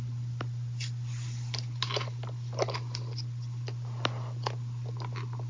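Windmere DF-7 7-inch table fan running with a steady low motor hum, with irregular clicks and crackles over it, the loudest about two and a half seconds in.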